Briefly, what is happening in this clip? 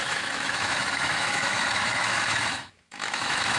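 Corded electric drill with an 11 mm bit drilling into a steel wheel nut, to free a nut that spins together with its wheel stud because the stud's thread in the hub is stripped.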